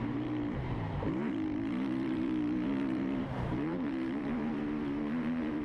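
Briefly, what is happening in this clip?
Motocross bike engine under race load, heard from a camera mounted on the bike, revving up and dropping off again and again as the rider accelerates, shifts and backs off for corners and jumps.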